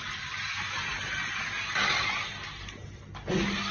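Battery-powered toy car running across a tile floor: a steady whirring hiss of its motor and wheels, broken by a sharp knock about halfway through, then dropping away briefly before it starts up again.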